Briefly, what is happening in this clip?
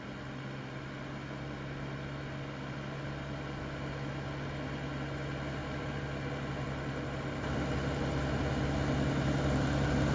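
Diesel engine of a small dump truck towing a compact excavator on a trailer. It runs steadily and fades as the truck pulls away.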